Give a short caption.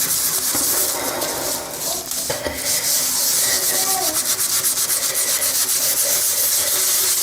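A wet washcloth scrubbing a porcelain bathtub over a gritty paste of toothpaste and baking soda: a faint, steady rubbing.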